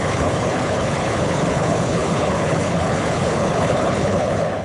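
Hot air balloon propane burner firing into the envelope during inflation: a loud, steady roar that cuts back near the end.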